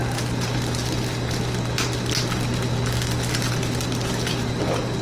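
Clear plastic bag wrapping crinkling and crackling as it is handled and pulled open, with a couple of sharper clicks about one and a half seconds in, over a steady low hum.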